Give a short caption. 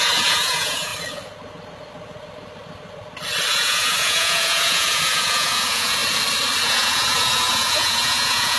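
Chainsaw running and cutting into the trunk of a fallen tree.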